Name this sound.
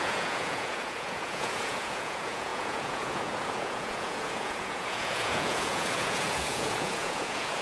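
ocean waves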